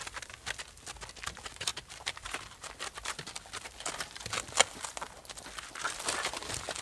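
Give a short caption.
Horse hooves clip-clopping on hard ground: a quick, irregular run of sharp hoof strikes.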